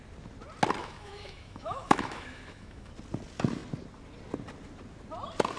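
Tennis rally on grass: rackets striking the ball back and forth, a sharp crack about every one and a quarter seconds, with softer ball bounces between. A player's short grunt goes with some of the strokes.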